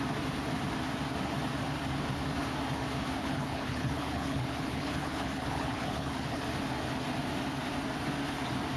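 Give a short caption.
1979 Johnson 100 hp two-stroke outboard motor running steadily.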